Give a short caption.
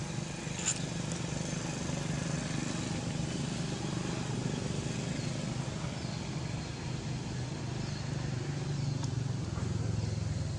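A motor runs steadily with a low drone, like a vehicle engine.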